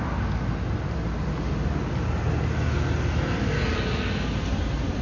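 Street traffic: the steady engine rumble and road noise of passing vehicles.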